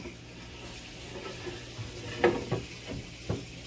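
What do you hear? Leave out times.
Irregular knocks and clatter of painted boards being handled and set into place in the bottom of a sink cabinet.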